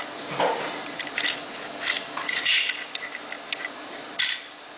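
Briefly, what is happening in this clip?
Metal clicks and a scrape from a Belomo Chaika-II half-frame 35 mm camera being handled while its back cover is taken off. The clicks come irregularly.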